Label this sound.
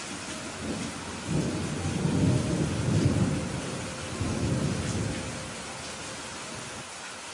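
thunderstorm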